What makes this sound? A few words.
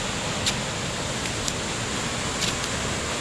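waterfall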